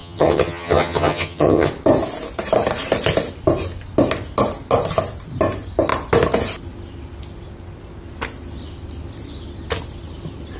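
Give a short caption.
Metal spoon clinking and scraping against a stainless steel mixing bowl. First come scattered light taps.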